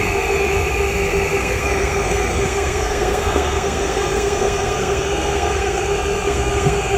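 TIG welding arc fusing thin 14 gauge stainless steel at 34 amps without filler: a steady hiss with a faint steady tone under it.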